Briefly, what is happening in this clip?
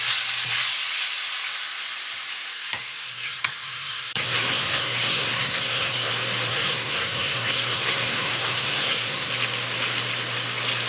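Food sizzling as it fries in hot oil, a dense steady sizzle with a low hum underneath.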